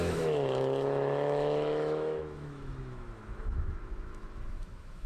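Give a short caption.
Scion FR-S's 2.0-litre flat-four accelerating away on its stock, fairly quiet exhaust.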